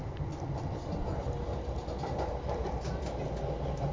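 Yamanote Line electric commuter train heard from inside a carriage, running along the track with a steady low rumble of wheels on rails.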